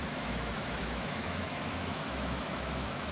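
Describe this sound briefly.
Water rushing steadily over a small river weir: a constant, even hiss, with a low rumble that comes and goes.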